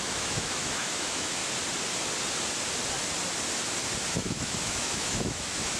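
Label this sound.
waterfall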